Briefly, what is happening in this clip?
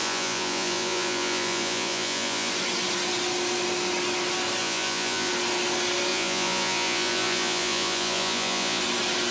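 Log-milling machine running steadily: a loud, even rush of machine noise with a constant hum.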